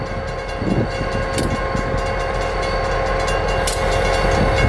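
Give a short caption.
EMD GP40-2 locomotive's turbocharged 16-cylinder diesel engine working as it pulls through the crossing.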